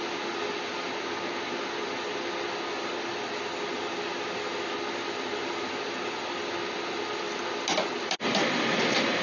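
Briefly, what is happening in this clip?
Steady mechanical hum of cinema projection-booth machinery and air handling.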